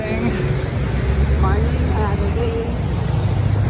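Steady low rumble of road traffic on a busy street, with faint indistinct voices now and then.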